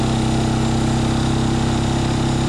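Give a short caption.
2004 Suzuki Eiger 400 ATV's single-cylinder four-stroke engine running under load as it pushes a plow blade through snow, its note rising and falling with the throttle.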